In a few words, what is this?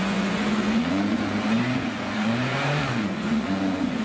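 race car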